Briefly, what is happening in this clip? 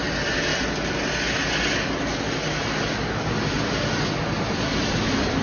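Plastic film recycling line running: loud, steady industrial machine noise with several constant motor tones over a broad hiss.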